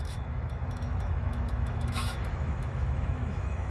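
Steady low wind rumble on the microphone, with two short rasping bursts from a spinning reel's drag giving line to a large hooked fish: one at the start and one about two seconds in.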